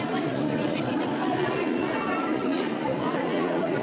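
Crowd chatter: many people talking at once in a steady, dense hubbub of overlapping voices.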